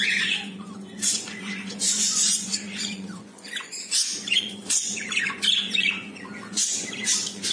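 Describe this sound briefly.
Budgerigars chattering: a steady run of quick chirps and short sharp squawks. Behind them is a low steady hum that cuts out briefly a few times.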